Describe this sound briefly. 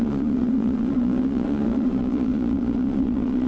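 2006 Yamaha WaveRunner VX110 Sport personal watercraft's four-stroke engine running at a steady cruising speed over open water.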